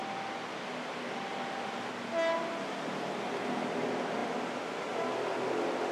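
KRL Commuter Line electric train passing, its running noise building from about halfway through. It sounds two short horn toots, one a little after one and a half seconds in and one near the end.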